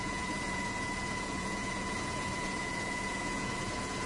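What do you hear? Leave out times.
Interior noise of an MH-60 Seahawk helicopter in flight, heard from the cabin by the open door: steady rotor and engine noise with a constant high-pitched whine.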